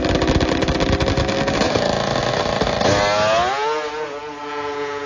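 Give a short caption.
A drag racing machine's engine held at steady high revs under full throttle.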